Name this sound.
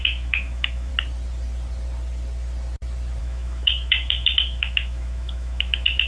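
bat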